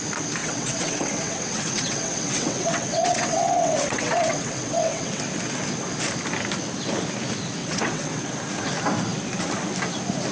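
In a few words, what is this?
bird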